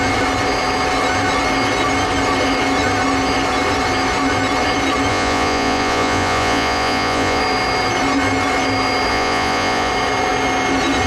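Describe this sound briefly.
3D printer switched on and idling, giving a steady hum with constant thin whining tones over it.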